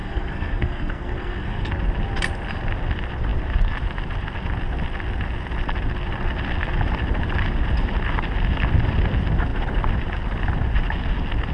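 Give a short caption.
Mountain bike riding down a gravel and dirt track: wind rumbling on the microphone over the crunch and rattle of tyres on the gravel.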